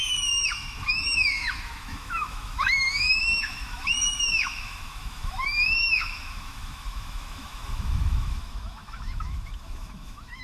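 A child squealing in about five high-pitched cries that rise and then fall, each half a second to a second long, over water sloshing under an inner tube sliding down a water slide. The water noise swells about two-thirds of the way through, after the cries stop.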